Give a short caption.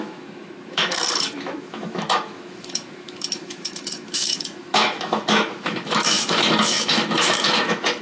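Socket ratchet wrench clicking as it cranks the bolt of a dimpling tool that draws a pipe coupling into a steel keg wall.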